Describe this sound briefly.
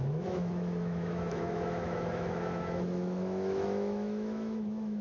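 A car engine heard from inside the cabin while being driven hard, its pitch rising under acceleration and falling off into the corners in long, repeated swells.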